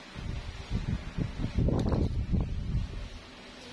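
Irregular rustling and soft low bumps close to the microphone, like handling noise, with one sharp click about two seconds in.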